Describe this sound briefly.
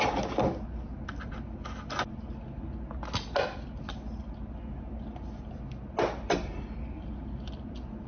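Scattered knocks and clicks of objects being handled.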